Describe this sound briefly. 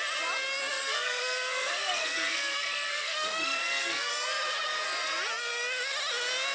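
Several 1/8-scale 4WD nitro radio-controlled racing cars lapping the track together. Their small two-stroke glow engines run at high revs, with many overlapping pitches rising and falling as the cars accelerate and brake through the corners.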